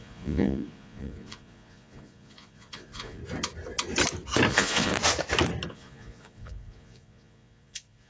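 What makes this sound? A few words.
car horn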